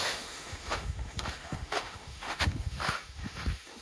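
Footsteps on a soft dirt garden path: a few uneven steps a second, with light scuffs and rustles.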